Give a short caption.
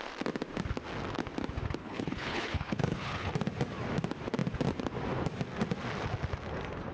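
Fireworks display: aerial shells bursting in rapid succession with dense crackling.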